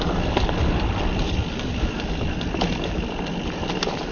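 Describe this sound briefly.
Mountain bike rolling fast down a dirt trail: tyres running over dirt and rocks with constant rattling and small knocks from the bike.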